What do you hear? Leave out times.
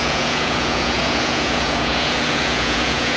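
Steam discharging from a thermal power station boiler: a loud, steady rushing noise with a low hum underneath.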